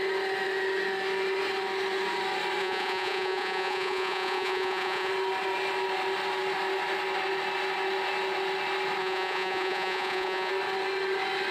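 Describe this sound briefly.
Cross-flow water turbine and its belt-coupled generator running steadily at working speed, the generator putting out about 220 volts: a constant whine over a rushing hiss, unchanging throughout.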